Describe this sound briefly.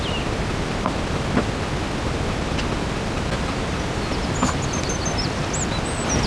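A few light clicks of small RC shock-absorber parts being handled and fitted by hand, over a quiet steady hiss. Faint bird chirps come and go in the background.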